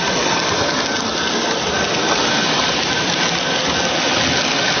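HO-scale model autorack cars rolling past close by, their small metal wheels on the rails making a steady, dense rattling clatter.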